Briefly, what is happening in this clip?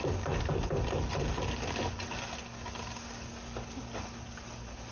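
Frozen green peas poured from a plastic bag rattle into a bowl of frozen vegetables in bursts of rapid clicking, with the bag crinkling.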